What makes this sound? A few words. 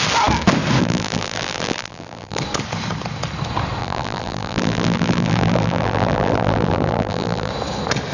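fireworks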